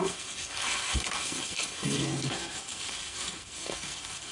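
Bubble wrap and cardboard rustling and crackling as hands rummage through a packing box, with many small sharp crinkles and clicks over a steady rustle.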